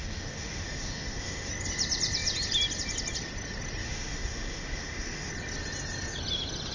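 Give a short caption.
Woodland ambience: small birds chirping and trilling at intervals over a steady high insect-like buzz.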